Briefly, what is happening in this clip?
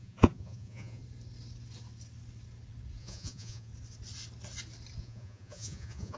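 Handling sounds while engine oil is topped up: scattered clicks, taps and light rustling from the oil bottle and the filler area.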